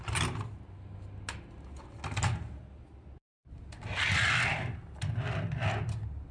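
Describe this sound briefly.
Hard plastic toy parts being handled: irregular clicks, taps and knocks of plastic against plastic.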